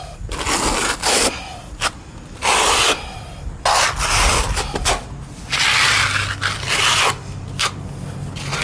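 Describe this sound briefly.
Hand trowel scraping across wet cement-based concrete overlay, spreading and smoothing it in repeated short strokes, with a push broom being dragged over the fresh surface alongside.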